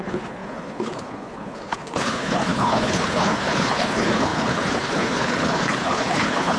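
Outdoor ambience that changes suddenly about two seconds in to a steady rush of ocean surf and wind, with faint voices of people in the water.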